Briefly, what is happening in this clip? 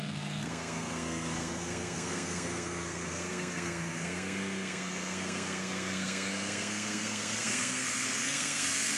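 Open super stock pulling tractor's turbocharged diesel engine running loud at the starting line, its pitch shifting as it is revved.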